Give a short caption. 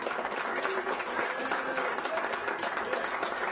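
A roomful of people applauding, a steady dense clapping throughout.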